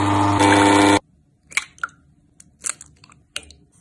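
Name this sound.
box grater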